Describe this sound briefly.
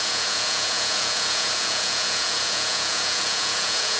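Electric drill running steadily with a rubber polishing wheel in its chuck, a brass plate from a spirit level held against the spinning wheel to polish it. The whine stays even.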